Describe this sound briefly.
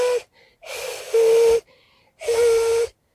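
Beatbox whale whistle made with the cheek pulled out by hand.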